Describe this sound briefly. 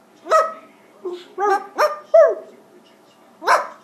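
Scarlet macaw giving about ten short, loud calls in irregular bursts, several of them dropping in pitch as they end.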